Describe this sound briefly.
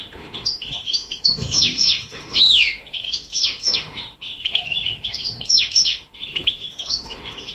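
Caged European goldfinches in breeding condition twittering and singing, a steady stream of quick, high chirps and trills.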